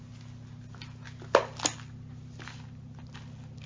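A gray wolf pup and a border collie pup mouthing a plush toy: faint chewing and scuffling, with two sharp clicks about a third of a second apart, about one and a half seconds in. A steady low hum runs underneath.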